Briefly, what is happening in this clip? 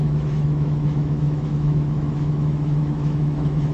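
A steady low machine hum, like a fan or appliance motor running, over faint even room noise.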